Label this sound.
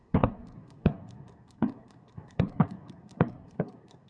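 fireworks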